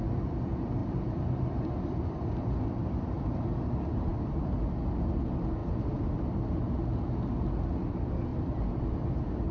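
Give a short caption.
Steady cabin noise inside a Boeing 737-800 in flight, heard from a forward window seat: an even rush of airflow over the fuselage mixed with the low drone of its CFM56-7B engines, heaviest in the low range and unchanging.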